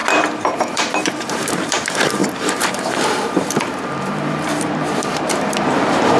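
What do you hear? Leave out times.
Irregular metallic clicks and clinks of a serpentine belt tensioner being worked back and forth by hand to free it from its locating pin.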